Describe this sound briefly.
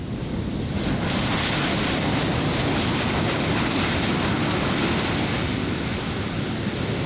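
Jet airliner passing by.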